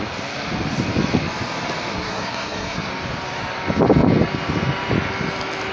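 Steady outdoor noise of wind and distant city traffic heard from high above the streets, with one brief louder sound about three and a half seconds in.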